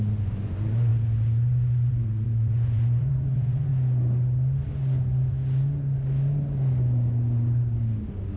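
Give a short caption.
Jet ski engine running at speed, its note stepping up and down several times as the throttle changes, over rushing water spray and wind on the microphone.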